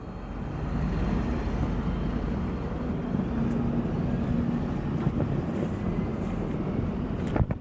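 Heavy diesel machinery, wheel loaders and a tractor, running steadily at work, a continuous low engine drone. One sharp knock comes near the end.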